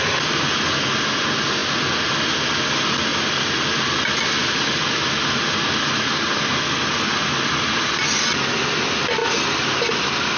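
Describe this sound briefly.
Stir-frying in a nonstick pan: steady sizzling as a wooden spatula turns the food.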